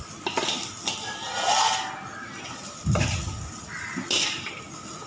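Metal spatula scraping and clinking against a wok while fried rice is stirred and turned, with a dull knock about three seconds in and a sharp clink a little after four seconds.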